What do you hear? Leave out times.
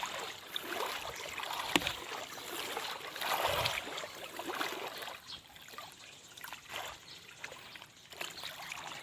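Shallow river water splashing and trickling as someone wades through it and rummages along the pebbly bottom by hand, rising and falling in repeated swells.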